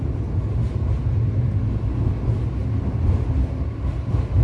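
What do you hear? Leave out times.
MTA light rail car running along the line, heard from inside the passenger cabin: a steady low rumble from its motors and its wheels on the rails.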